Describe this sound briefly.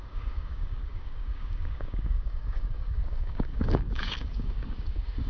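Whitewater surf rushing around a stand-up paddleboard, heard from a camera at water level, with wind buffeting the microphone in a constant low rumble.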